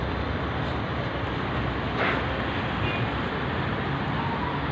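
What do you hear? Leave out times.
Steady outdoor background noise of a busy open courtyard.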